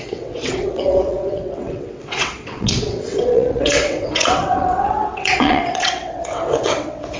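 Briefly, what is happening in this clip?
Wet mouth sounds of a person eating saucy chilli chicken by hand.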